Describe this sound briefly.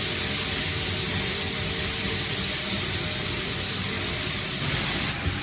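N-gauge model trains running on plastic track: a steady rolling hiss of small wheels on the rails, with faint motor whine now and then.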